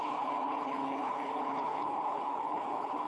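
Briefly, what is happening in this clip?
Braun hand-held immersion blender running in its plastic beaker, blending a thin mix of dry milk powder, water and sunflower oil.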